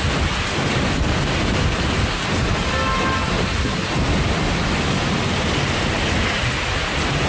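Heavy rain pouring down, with a steady low rumble underneath.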